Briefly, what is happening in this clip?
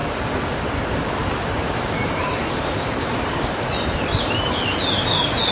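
Steady high-pitched insect chorus.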